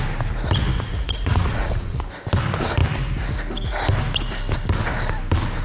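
Basketball dribbled on a hardwood gym floor: sharp bounces, each half a second to a second apart, over a steady low hum.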